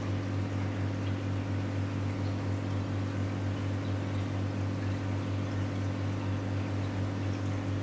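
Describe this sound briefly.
Air stones bubbling in a large aquarium over a steady low hum from the tank's pump equipment, unchanging throughout.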